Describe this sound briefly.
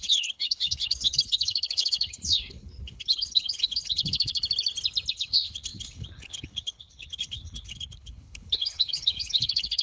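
European goldfinch singing: long phrases of rapid twittering trills and tinkling notes, broken by short pauses, over a low rumble.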